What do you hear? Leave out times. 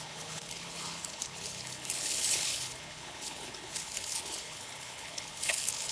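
A few sharp clicks.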